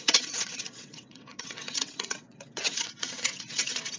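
A bunch of keys on a ring jangling and clinking against a metal elevator panel as one key is worked in the panel's fire-service keyswitch: a quick, irregular run of small metallic clicks.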